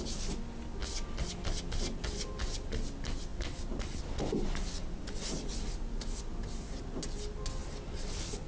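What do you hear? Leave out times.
A wide flat brush stroking and scrubbing watercolour across textured watercolour paper in a run of short scratchy strokes.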